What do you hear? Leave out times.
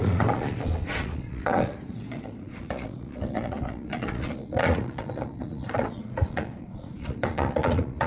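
Hand-handled plastic washing-machine control panel being taken apart: irregular clicks, knocks and rattles of the plastic housing and parts.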